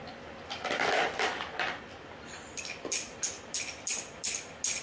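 Small hard plastic toys clicking and clattering together as they are handled, with a run of sharp clicks, two or three a second, through the second half. A louder, noisier burst of handling comes about a second in.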